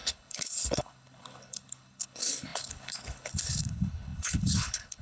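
Handling noise from a tape measure being worked along a solar module's frame: a string of irregular clicks, scrapes and rustles, with denser, lower scuffling from about three and a half seconds in.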